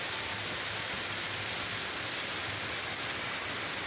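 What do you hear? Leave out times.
Small forest waterfall pouring over rock into a stony pool: a steady rushing splash of falling water.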